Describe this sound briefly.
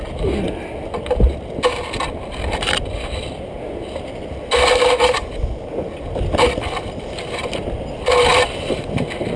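Pine branches brushing and rustling against the camera in several short bursts.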